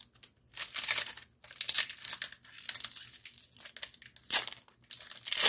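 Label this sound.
booster pack wrapper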